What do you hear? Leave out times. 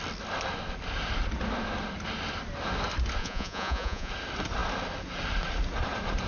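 Hardtail mountain bike rolling fast down a rough dirt trail: tyre noise with a dense, irregular rattle of chain and frame knocking over roots and bumps, over a low rumble.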